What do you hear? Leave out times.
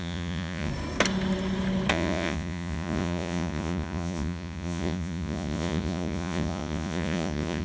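Epson L3110 inkjet printer printing a nozzle check page: its motors run steadily as the sheet feeds and the print head works.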